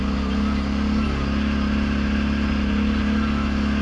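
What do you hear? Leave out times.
ATV engine running steadily while riding along a dirt trail.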